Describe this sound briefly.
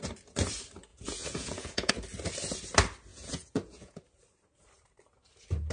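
Crinkling and rustling of medicine packets and boxes being packed back into a storage box, with small knocks and clicks.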